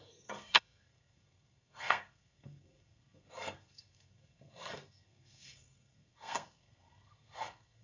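Tailor's chalk scraping across lining fabric on a worktable as marking lines are drawn: a series of short scratchy strokes, roughly one a second, with a sharp tap about half a second in.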